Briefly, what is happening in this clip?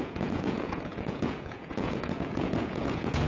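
Fireworks display going off in a dense, continuous barrage of bangs and crackling, starting suddenly.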